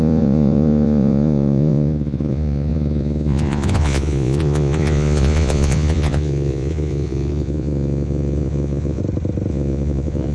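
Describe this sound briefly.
Hybrid Yamaha YFZ250F quad engine running under the rider.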